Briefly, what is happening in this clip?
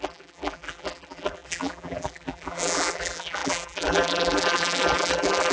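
Close-miked eating of clam kalguksu: chewing with small crunchy clicks.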